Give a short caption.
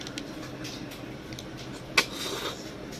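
Close-up eating of cooked river snails and rice by hand: about five short, sharp clicks and sucking smacks as the snails are sucked from their shells and chewed, over a steady low hum.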